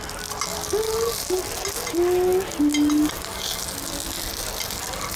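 Pork chop sizzling as it sears in a very hot pan, with scattered sharp pops and clicks of tongs moving the meat. A brief run of short, steady tones of changing pitch sounds over it about half a second in, lasting a couple of seconds, the loudest part.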